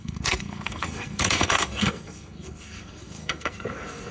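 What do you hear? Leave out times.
Handling of a molded plastic DVD case and its paper inserts: scattered clicks, taps and rustling, with a few sharper clacks.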